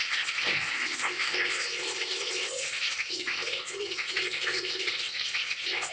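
Egg rolls frying in hot oil in a skillet, a steady crackling sizzle. A fork turning them knocks dully against the pan a couple of times.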